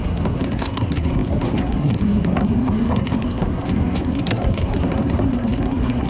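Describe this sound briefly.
Vehicle engine running steadily, heard from inside the cab while driving over a rough dirt road, with frequent clicks, knocks and rattles as it jolts over the bumps.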